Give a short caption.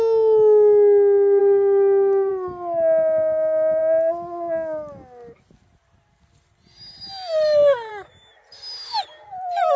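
Wolfdogs howling.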